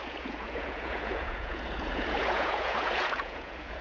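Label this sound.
water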